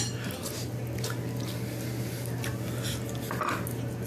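A spoon clinking and scraping against a ceramic bowl of food, a sharp click at the start and a few lighter ones, with a louder one near the end, over a steady low hum.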